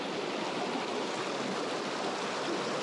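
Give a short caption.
Mountain stream water running steadily.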